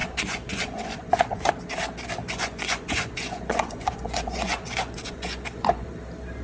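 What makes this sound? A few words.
spatula stirring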